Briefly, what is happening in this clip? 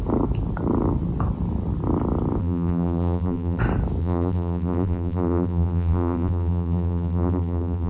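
Three-month-old orange tabby kitten purring steadily, close up.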